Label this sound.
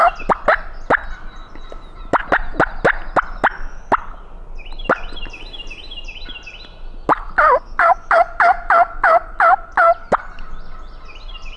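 turkey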